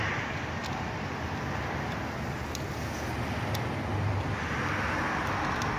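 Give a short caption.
Steady road traffic, swelling and fading as vehicles pass, with a few faint clicks over it.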